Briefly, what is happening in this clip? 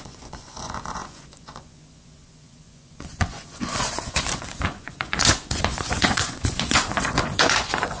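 Pages of a large 1982 hardcover art album being turned and smoothed flat by hand: paper rustling with sharp crackles and snaps. It comes in two bouts.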